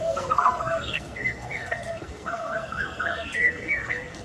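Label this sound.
sizzling pan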